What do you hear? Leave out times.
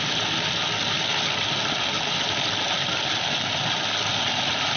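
Tap water gushing at full flow into a plastic bucket.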